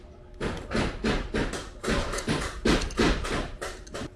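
An irregular run of a dozen or so short, sharp knocks and taps, starting about half a second in and stopping shortly before the end.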